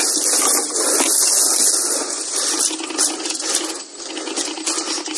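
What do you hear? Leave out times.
Footsteps crunching through dry leaf litter and twigs.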